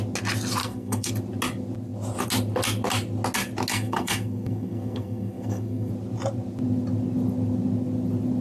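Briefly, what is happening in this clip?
Close-up handling of a plastic Stuff-a-Loons machine and slime: scattered clicks, taps and squishing.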